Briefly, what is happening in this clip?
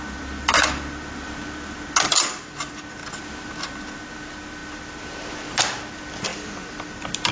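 Scattered sharp clicks and knocks of parts and tools being handled during a rotor blade test-fit, over a steady faint hum.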